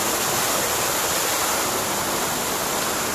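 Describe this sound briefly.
Waterfall spilling over a concrete ledge into a bathing pool: a steady, unbroken rush of falling water.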